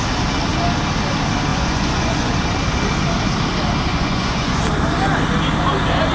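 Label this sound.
fire engine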